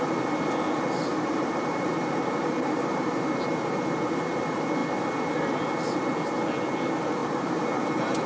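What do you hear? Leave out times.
Steady cockpit noise of a small fixed-wing aircraft in flight on approach: engine and airflow make an even noise with a thin, high steady whine running through it.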